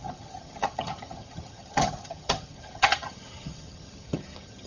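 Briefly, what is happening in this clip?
Irregular clicks and light knocks of a hand handling a cable modem and a home router, switching them off and working at the cables on the router's back.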